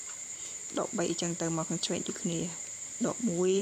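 A man speaking in short phrases, with a pause at the start, over a steady high-pitched whine in the background.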